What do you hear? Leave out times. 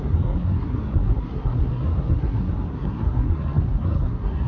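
Steady low road and engine rumble of a moving car, heard inside its cabin.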